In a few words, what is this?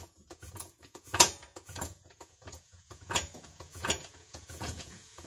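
metal tools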